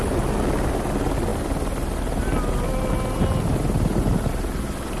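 Tour helicopter's rotor and engine noise heard from on board, a loud, steady, dense rumble.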